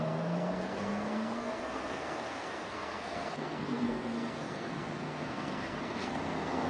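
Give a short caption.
Supercar engines passing one after another: a Ferrari F430's V8 running by.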